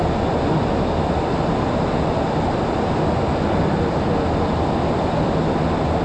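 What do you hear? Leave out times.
Steady flight-deck noise of a Boeing 737-800 in flight: a dense rush of airflow around the cockpit with a low engine hum underneath.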